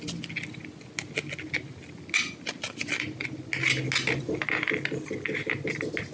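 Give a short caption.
Kitchen knife cutting on a plastic cutting board.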